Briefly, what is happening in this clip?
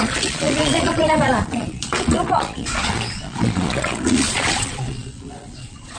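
Muddy floodwater splashing and sloshing around a small plastic kayak, mixed with voices making brief wordless sounds.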